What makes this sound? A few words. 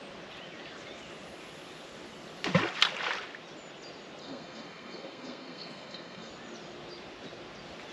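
outdoor ambience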